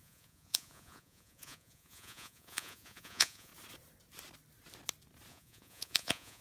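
Wood campfire crackling, with scattered sharp pops from the burning wood and a cluster of louder pops a little before the end.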